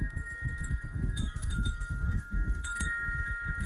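Wind chimes ringing in the wind: several long, overlapping high tones, with fresh strikes a little over a second in and again near three seconds. Underneath is a loud, gusting low rumble of wind on the microphone.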